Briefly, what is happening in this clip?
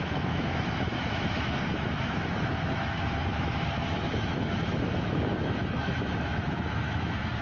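A large passenger ferry's engines running hard under full throttle as it pulls away.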